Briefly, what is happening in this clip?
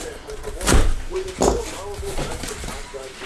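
Cardboard hobby boxes being unpacked from an inner case and handled on a desk: scraping and rustling of cardboard with scattered knocks.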